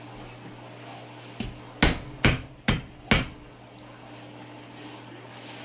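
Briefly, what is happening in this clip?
Meat cleaver chopping into a raw pig's head on a plastic cutting board.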